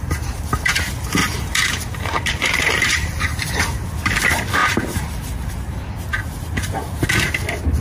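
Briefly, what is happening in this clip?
A large dog shoving and biting an orange plastic ball across dry, crunchy grass: irregular crunching and scraping with occasional sharper knocks.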